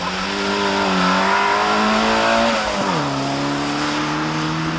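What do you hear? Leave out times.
Opel Manta B rally car's engine running at high revs as it drives past.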